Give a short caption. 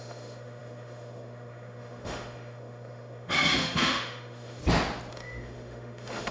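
Steady low electrical hum of running aquarium equipment.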